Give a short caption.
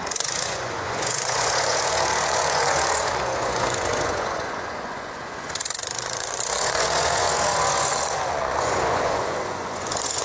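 The twin-engine tiller air-propulsion unit of a small aeroboat (Sapsan-18B-2D, 18 hp, wooden propeller), running as the boat is driven over snow.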